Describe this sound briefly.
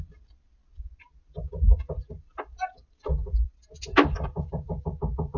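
Light irregular knocks and handling noise from hands twisting the thin copper wire ends of an Ethernet cable over a tabletop.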